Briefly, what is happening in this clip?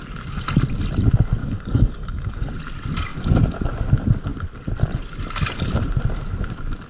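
Stand-up paddleboard paddle strokes, the blade dipping and pulling through the water, over a steady rumble of wind on the microphone.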